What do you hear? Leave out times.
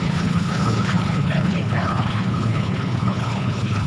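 A motor running steadily with a low hum, under several people talking in the background.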